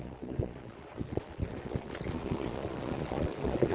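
Wind buffeting the phone's microphone over water sloshing against a small outrigger boat: a steady low rush with faint scattered knocks.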